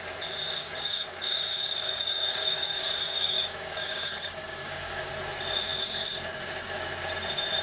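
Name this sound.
bench grinder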